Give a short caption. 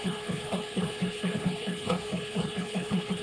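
Stepper motors of a homemade four-axis hot-wire foam cutter driving the axes through a cut.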